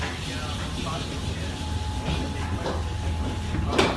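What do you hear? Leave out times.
Commercial kitchen ambience.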